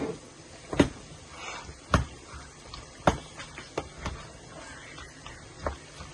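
Chickpea-and-potato chaat with yogurt being mixed by hand in a plastic tub, with soft rustling and sharp knocks of the tub roughly once a second.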